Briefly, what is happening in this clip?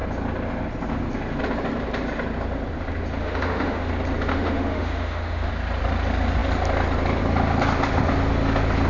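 Eurocopter EC135 rescue helicopter's rotor and turbines, a steady heavy rumble growing louder as the helicopter comes in and descends to land on the helipad.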